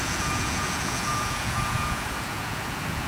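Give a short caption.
Grove GMK6300L mobile crane running at a distance, a steady low engine drone.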